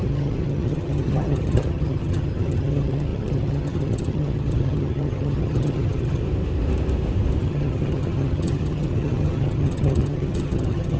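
2-line New York City subway train running on elevated track, heard from inside the car: a steady low rumble with a few sharp clicks scattered through it.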